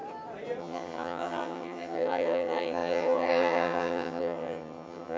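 Crowd chatter: several voices talking over one another, loudest from about two seconds in until past the middle.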